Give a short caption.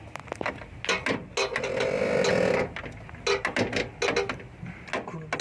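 Small screwdriver clicking and scraping against the terminal screws of a panel-mounted voltage protection relay as they are loosened to remove the faulty relay: irregular sharp clicks.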